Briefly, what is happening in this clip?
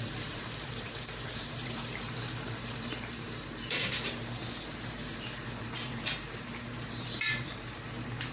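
Beignet dough rounds frying in hot oil in a frying pan, a steady sizzle throughout.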